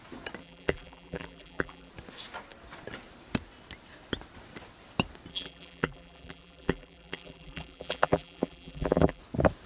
Sounds made with a detergent bottle. Some knocking and gurgle sounds.